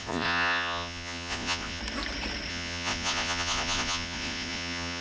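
Handling rustle of a Smok G Priv box mod, then a few separate clicks and a quick run of about eight sharp clicks in under a second: its fire button pressed rapidly to switch the mod on.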